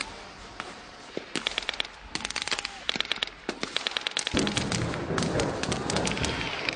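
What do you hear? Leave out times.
Blank-fire gunfire.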